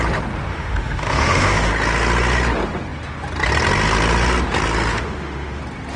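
Heavy diesel engine of earth-moving machinery revving up and easing off in three surges, about every two seconds.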